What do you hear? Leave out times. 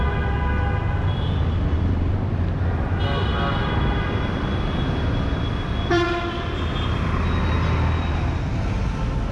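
Vehicle horns honking in busy street traffic.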